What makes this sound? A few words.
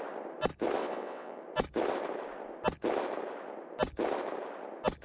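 revolver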